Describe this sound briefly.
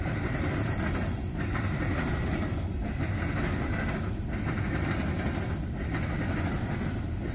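A long freight train of hopper cars rolling past close by.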